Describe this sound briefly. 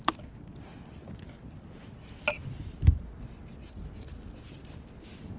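A raw goose being handled and cut with a knife up close: wet tearing and crackling of the skin with scattered sharp clicks.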